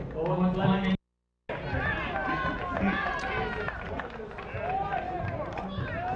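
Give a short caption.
Indistinct voices talking at a football game, with no clear words.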